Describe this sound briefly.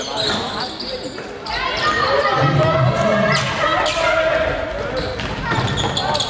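Women's basketball game in a sports hall.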